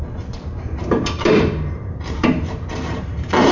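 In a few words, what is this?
rope handling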